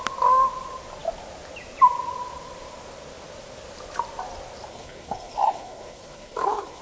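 Common raven calling faintly: a few hollow, pitched calls, one held for most of a second about one and a half seconds in, then a few shorter, fainter notes.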